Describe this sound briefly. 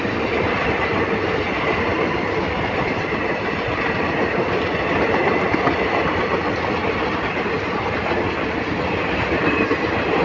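Coaches of the Durg–Nautanwa superfast express passing at full speed, a loud, steady rush of wheels on rails.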